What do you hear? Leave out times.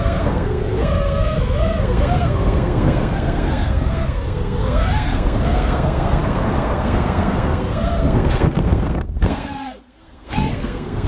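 Racing quadcopter's brushless motors (T-Motor F40 2400KV) and 5-inch three-blade propellers whining, the pitch rising and falling constantly with the throttle, over a low rush of air on the onboard camera.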